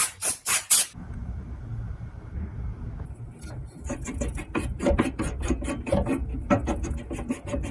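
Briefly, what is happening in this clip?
Hand rubbing strokes, like sanding or filing on a small part.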